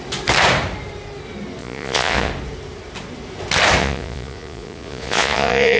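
Mourners beating their chests in unison (matam) to the rhythm of a nauha: four heavy slaps, evenly spaced about a second and a half apart. The group's chanted lament comes back in on the last slap.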